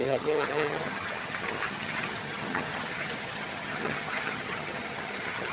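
Steady rush of flowing spring water, with small splashes as a man bathing scoops and pours water over himself. A voice speaks briefly near the start.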